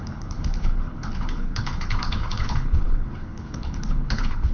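Typing on a computer keyboard: quick runs of key clicks in several short bursts.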